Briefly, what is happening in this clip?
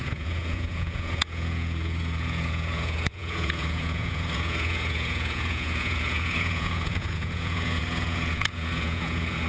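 Aircraft engine droning steadily through the open jump door.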